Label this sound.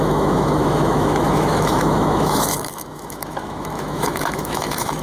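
dry grass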